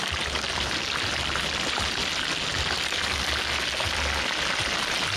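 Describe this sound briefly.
Whole chicken deep-frying in a pan of hot oil, the oil sizzling and crackling steadily while the chicken is turned over with a fork.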